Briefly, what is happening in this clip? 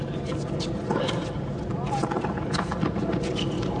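Tennis rally.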